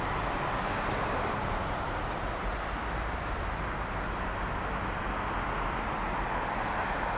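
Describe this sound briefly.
Jet engine noise from a McDonnell Douglas MD-11F's three engines on final approach: a steady rushing roar that holds level throughout.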